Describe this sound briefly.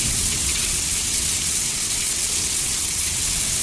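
Heavy rain pouring steadily, with sheets of water running off the roof edge.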